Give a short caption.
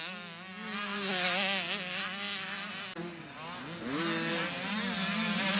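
Several youth dirt bikes riding a motocross track, their engines revving and shifting so the pitch climbs and drops again and again, over a steady lower engine drone.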